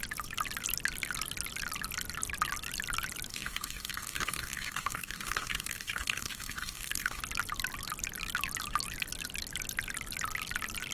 Šlavantai, Lithuania - Water spring running through a pipe
A stereo recording of a water spring running through a specially installed PVC pipe. Some forest ambience and wind can be heard as well. Recorded using ZOOM H5.
Alytaus apskritis, Lietuva, 7 July 2020